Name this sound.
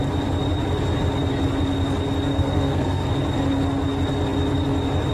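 diesel train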